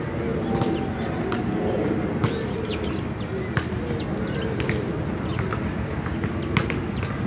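Small birds chirping repeatedly in blossoming trees, many short, quick downward-sliding notes, over a steady low background noise.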